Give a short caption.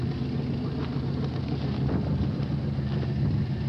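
Chevrolet Camaro IROC-Z's V8 engine idling steadily.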